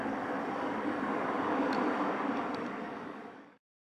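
Street traffic noise: a steady rushing sound of a passing vehicle that swells slightly about halfway through, then fades out and drops to silence just before the end.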